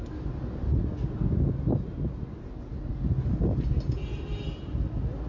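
Outdoor street noise: a steady low rumble of traffic under the murmur of a gathered crowd, with brief raised voices about one and a half and three and a half seconds in and a short high tone a little later.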